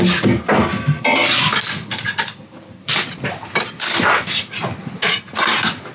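Thin sheet-metal strips clinking and clattering against each other and a steel workbench as they are handled: an irregular run of sharp metallic clinks, one ringing on briefly about a second in.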